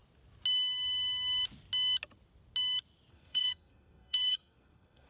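Wizard 5 handheld metal detector beeping as it passes over a hidden nail or screw in an old timber beam: one long beep of about a second, then four short beeps. Each beep signals buried metal that would ruin a sawmill blade.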